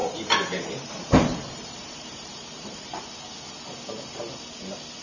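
A single sharp metallic clunk about a second in, with a lighter click just before it, from the engine hoist and its lifting chains as the hung engine is shifted.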